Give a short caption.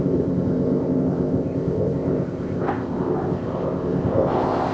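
Several race motorcycles running hard in qualifying, their engines overlapping and rising and falling in pitch as they accelerate and shift. For most of the stretch they are heard from inside a concrete tunnel under the circuit.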